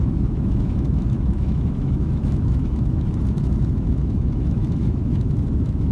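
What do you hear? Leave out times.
An Airbus A330-300's Rolls-Royce Trent 700 engines at takeoff thrust, heard inside the cabin: a loud, steady low roar mixed with rushing air as the airliner lifts off and climbs out.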